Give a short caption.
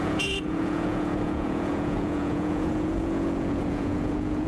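KTM RC 200's single-cylinder engine running on the move, its pitch rising slowly as it gathers speed, under heavy wind noise on the microphone.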